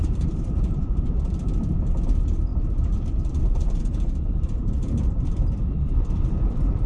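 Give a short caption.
Intercity coach under way, heard from inside the passenger cabin: a steady low rumble of engine and tyres on the road, with light clicks and rattles.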